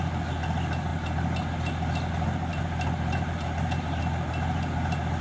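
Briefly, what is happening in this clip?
Combine harvester's engine running steadily while its unloading auger delivers threshed rice grain into a lorry.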